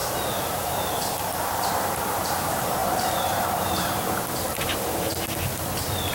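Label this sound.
leaf rustling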